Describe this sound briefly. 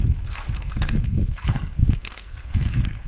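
Hands sloshing and squelching through a shallow muddy pool, water trickling and splashing.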